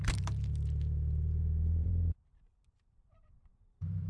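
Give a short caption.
A car's engine running steadily at low speed as its tyre rolls over hard plastic toys.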